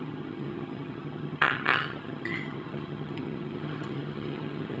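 Two sharp clinks of a metal utensil against a pan about one and a half seconds in, then a lighter ping, while custard powder mixed in milk is poured into boiling milk and stirred with a metal spoon. A steady low hum runs underneath.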